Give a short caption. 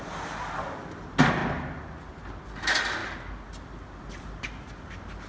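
Thermoforming machine cycling.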